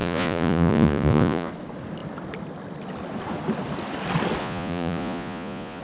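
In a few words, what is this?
waves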